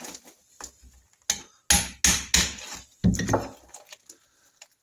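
A series of sharp metal knocks, about eight, with the loudest bunched in the middle. They come from working a con rod's big-end cap loose on a Norton Commando crankshaft to free the rod.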